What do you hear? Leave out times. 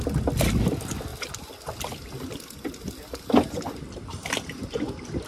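Outdoor ambience on a small fishing boat at sea: a steady rumble of wind and water.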